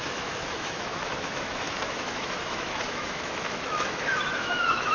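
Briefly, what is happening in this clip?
Steady rushing outdoor background of wind and water.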